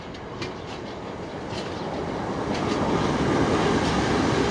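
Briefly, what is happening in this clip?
Steel wheels of a long rake of bogie cement tank wagons clicking over rail joints as a freight train rolls past, in irregular groups of sharp clicks.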